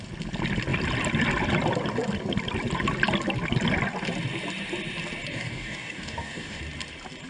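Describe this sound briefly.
Scuba diver's breathing through a regulator, recorded underwater.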